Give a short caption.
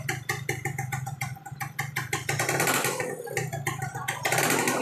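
A motorcycle engine idling steadily with a fast, even pulse.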